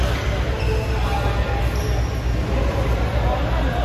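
Badminton doubles rally on an indoor court: a few sharp racket strikes on the shuttlecock and footfalls on the court floor, over a steady low rumble and faint voices in the hall.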